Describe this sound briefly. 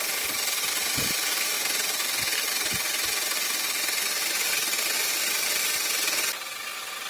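CNC milling machine running, its spindle and end mill cutting a clear plastic block: a steady, loud machining whine and cutting hiss.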